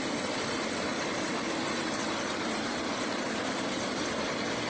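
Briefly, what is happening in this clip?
Bell 407 medical helicopter running on the pad, its turbine and rotors turning at a steady pitch without lifting off.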